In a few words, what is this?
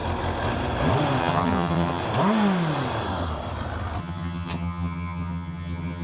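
motorcycle engine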